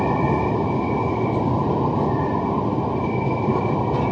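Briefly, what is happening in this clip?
Loaded freight hopper wagons rolling past in a steady rumble of steel wheels on rail, with faint high squeals coming and going.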